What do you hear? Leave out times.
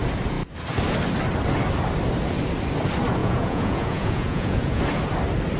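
Heavy, steady rain with occasional swells of thunder.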